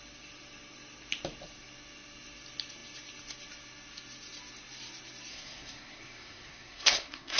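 Steady low room hum with a sharp click about one and a half seconds in; near the end, a Wai Wai instant-noodle packet's plastic wrapper crinkles loudly as it is picked up and handled.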